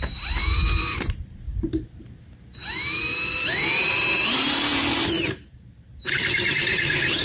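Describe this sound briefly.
DeWalt cordless drill boring a hole through PVC pipe. It spins up several times in short trigger pulls, rising in pitch each time.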